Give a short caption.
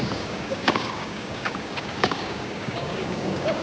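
Tennis rally on a grass court.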